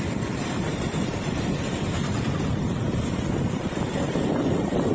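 Steady wind rumble on the microphone mixed with the running noise of the vehicle he rides on.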